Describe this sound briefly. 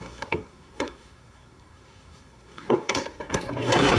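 A few light clicks.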